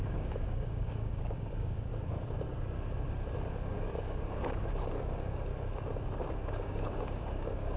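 Honda Vario 125 scooter riding over a rough stony track: a steady low rumble of engine and wind on the microphone, with scattered small knocks and rattles as it rides over the stones.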